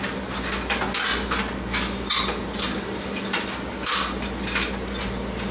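Plastic toy dishes, cups and cutlery clacking as they are set into a plastic dish rack: a few sharp separate clacks, the loudest about three and a half seconds in.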